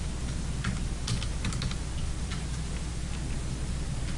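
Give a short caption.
Computer keys clicking in short, irregular taps as figures are entered, over a steady low hum.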